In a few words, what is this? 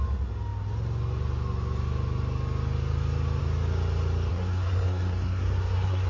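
UTV engine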